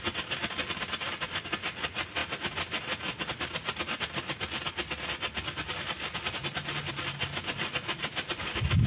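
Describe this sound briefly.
Three F1 youth strobe-flash fireworks burning together on the ground: a fast, dense crackle of small pops.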